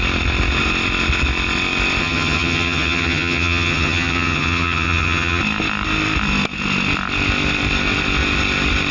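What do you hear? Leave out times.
Single-cylinder flathead racing kart engine heard on board at racing speed, its pitch climbing along the straights and falling back through the turns.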